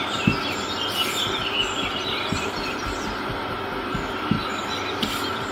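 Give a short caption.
Birds chirping continually in the background over a steady low hum, with a few soft taps as hands pat and press dough balls flat on a silicone mat.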